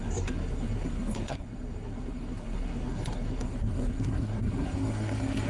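Mitsubishi Delica L300's turbo diesel engine idling steadily, with a sharp metallic click from a middle-row seat's hinge and release-lever mechanism about a second in, and a few lighter knocks after it.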